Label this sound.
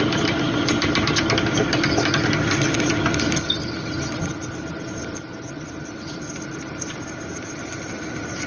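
drill bit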